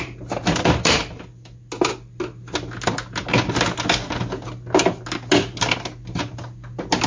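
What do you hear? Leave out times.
Plastic housing and panels of an Epson WorkForce WF-2650 printer being handled during disassembly: scattered clicks, knocks and rattles of hard plastic.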